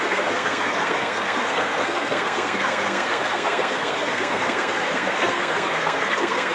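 Steady faint hiss of room noise with no distinct events.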